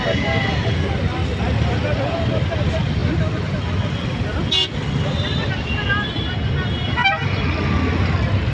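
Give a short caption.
Street ambience of a roadside crowd: people talking over steady traffic, with vehicle horns tooting.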